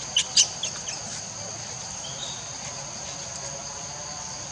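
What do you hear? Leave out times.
Steady, high-pitched insect chorus: a shrill drone in two pitches.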